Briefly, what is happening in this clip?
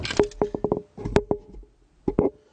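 Metal tools and parts clinking and knocking together in a few quick clusters of sharp strikes, several with a short metallic ring.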